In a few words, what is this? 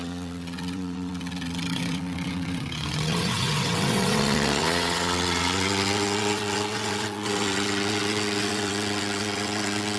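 tractor engine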